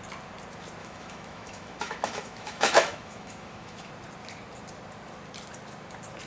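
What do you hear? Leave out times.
Irregular plastic clicks and knocks, a dozen or so, as the air filter and top cover are fitted back onto a STIHL chainsaw and the cover fastener is turned with a screwdriver, over a steady background noise.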